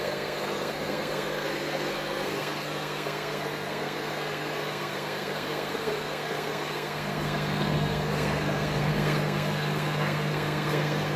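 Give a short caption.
Steady hum of aquarium equipment, an air pump and filter running, over the hiss of bubbling water.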